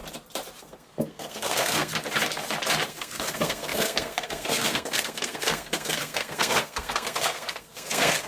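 Brown kraft packing paper and cardboard packaging crinkling and rustling as they are pulled off and handled, a dense crackle that gets louder about a second in.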